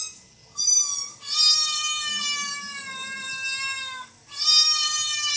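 A cat meowing in long, high, drawn-out calls: a short one about a second in, then one of nearly three seconds that sags slightly in pitch, and another starting near the end.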